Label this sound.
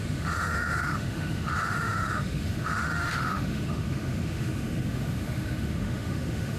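crow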